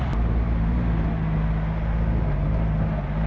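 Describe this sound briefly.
Off-road 4x4 engine running steadily while driving, with tyre and road noise.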